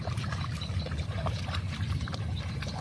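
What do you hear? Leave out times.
Dogs wading through shallow canal water, splashing and sloshing in irregular bursts over a steady low rumble.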